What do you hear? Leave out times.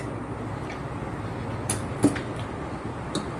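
Metal spoon and fork clinking against a plate and bowl while eating. There are about six short, sharp clinks at irregular intervals.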